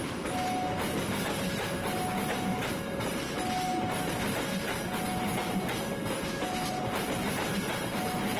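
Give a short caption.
Passenger train coaches running past at speed, their wheels clattering over the rail joints in a loud, continuous rush.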